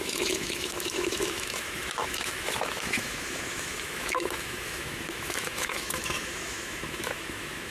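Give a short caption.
Irregular crackles and pops from a wood fire burning under a clay cooking pot, which is steaming at a simmer, with light knocks as ingredients are tipped in from a wicker basket with a wooden ladle.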